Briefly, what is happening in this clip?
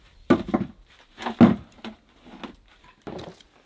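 Split firewood being stacked in a woodshed: irregular wooden knocks and thuds as pieces are set down on the pile.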